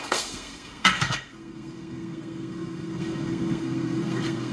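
Metal cookware clinks twice, lid or utensil against the pot, over vegetables sautéing in the pot. A steady low hum then starts and grows louder over the next couple of seconds.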